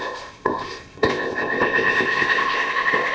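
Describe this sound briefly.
A utensil knocking and scraping against a stainless steel saucepan as cheese sauce is scraped out into a baking dish: two knocks.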